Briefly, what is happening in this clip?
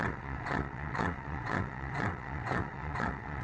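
A semi truck's engine running steadily.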